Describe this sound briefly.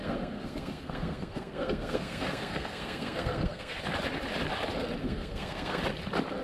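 Mountain bike running fast downhill over a muddy forest trail: tyres rolling through mud and dirt.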